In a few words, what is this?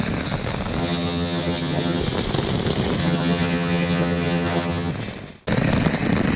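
firework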